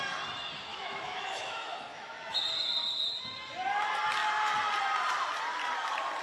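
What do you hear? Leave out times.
Game sounds in a gym during a basketball game: a basketball bouncing on the hardwood floor, with players and spectators shouting.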